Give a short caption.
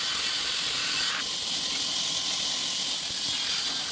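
Vertical band saw running steadily and ripping a squared timber baulk into boards, a continuous loud hiss of the blade through the wood over the hum of the machine.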